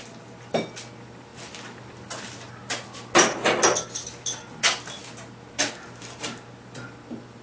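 Metal drill bits and tools clinking and clattering as they are handled and set down on a workbench: scattered knocks, with the loudest run of metallic rattling about three seconds in.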